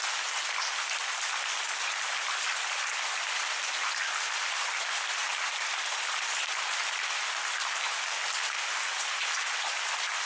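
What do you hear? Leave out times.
Steady rain falling, a dense even hiss of many fine drop ticks.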